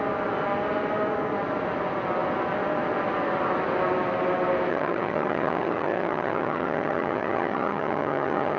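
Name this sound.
drone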